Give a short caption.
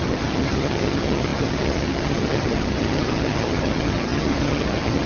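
Waterfall rushing: a steady, unbroken roar of falling water with no pauses or changes.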